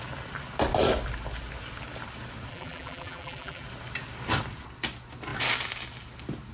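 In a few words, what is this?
knife chopping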